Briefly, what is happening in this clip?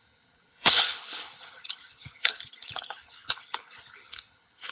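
Steady high-pitched insect drone throughout.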